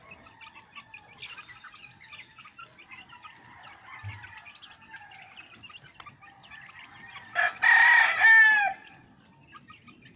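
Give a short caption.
A flock of month-old chicks peeping and chirping continuously as they feed.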